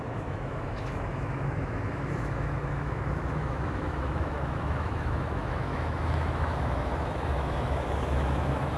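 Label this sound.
fountain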